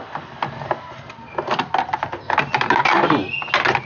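Plastic clicks and rattles of an engine-bay fuse box lid being unclipped and lifted off, with a cluster of the loudest snaps about three seconds in.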